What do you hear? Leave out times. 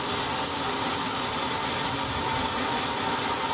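Large vertical band sawmill running, its blade sawing lengthwise through a big log: a steady high-pitched whine over a constant hiss.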